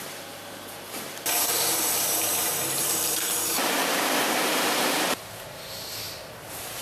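Tap water running into a washroom sink. It starts suddenly, gets louder as hands go into the stream, then cuts off abruptly.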